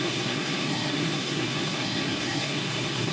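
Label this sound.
flow bench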